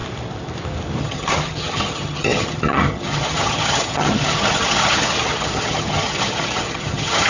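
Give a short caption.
Thin black plastic packaging bag crinkling and rustling as it is handled and unwrapped.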